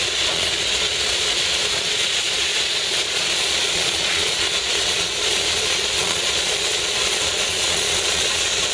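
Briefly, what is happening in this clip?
Diesel locomotive engine running with a steady hiss.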